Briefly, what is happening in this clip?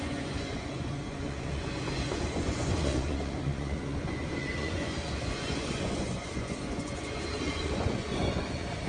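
Freight train cars rolling past close by: a loud, steady rumble and rattle of steel wheels on the rails, with clickety-clack over the rail joints.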